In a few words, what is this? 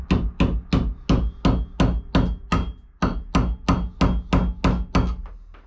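hammer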